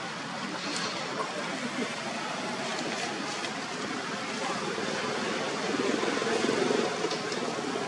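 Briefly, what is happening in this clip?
Steady outdoor background noise with indistinct voices in the distance and a few faint clicks.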